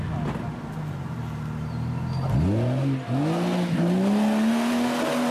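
Jeep Cherokee XJ engine running steadily at low revs, then revved up under load about two and a half seconds in: a short rise, then a long climb that holds and starts to fall away near the end, as the 4x4 crawls up a muddy off-road slope.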